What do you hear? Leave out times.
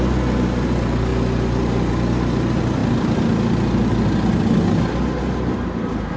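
Woodland Mills HM122 portable bandsaw mill running, its gas engine under load as the band blade cuts along an ash log.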